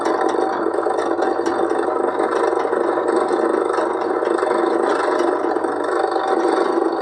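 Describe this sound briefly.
Drill press running with a steady motor hum while its bit bores into a block of MDF.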